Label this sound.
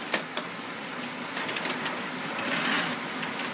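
toy train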